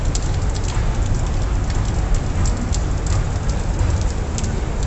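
Wet snow falling on clay roof tiles close by: a faint steady hiss with irregular light ticks as flakes hit.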